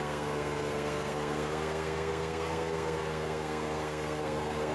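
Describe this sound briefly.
Airboat engine and propeller running steadily at speed over a broad hiss of air.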